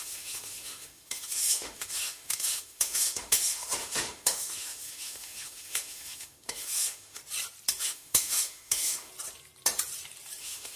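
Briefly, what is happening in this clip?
Metal spatula stirring and scraping a thick onion-tomato spice paste frying in oil in a metal pan, in irregular strokes over a steady sizzle. The masala is being fried down (kosha).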